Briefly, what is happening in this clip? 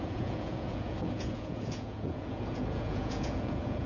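On board a Scania N94UB OmniCity single-deck bus in motion: the diesel engine and drivetrain run under road noise, with scattered clicks and rattles from the interior.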